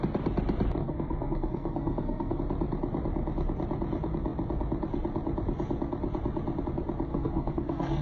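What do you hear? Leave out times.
Percussion massage gun running, its head pressed against a cat's rump, making a steady motor hum with a rapid, even pulsing.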